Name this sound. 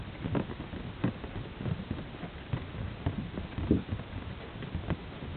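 handling noise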